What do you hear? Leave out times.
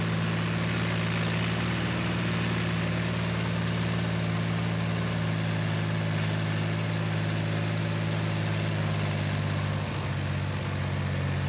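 BVP-1 infantry fighting vehicle's UTD-20 V6 diesel engine running steadily while the vehicle drives over a muddy track, with track clatter and wind, heard from on top of the hull.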